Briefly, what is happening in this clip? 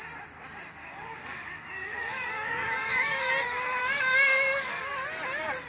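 Radio-controlled off-road buggies running on a dirt track, their motors making a high-pitched, wavering whine that rises and falls with the throttle.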